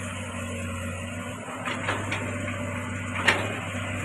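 Komatsu PC200 long-arm excavator's diesel engine running steadily, with a few knocks about two seconds in and a sharp clank about three and a half seconds in from the working bucket and arm.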